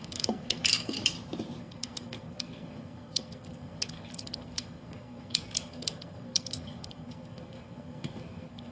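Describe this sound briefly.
Lego pieces clicking and clattering as they are handled and pressed together: scattered sharp plastic clicks.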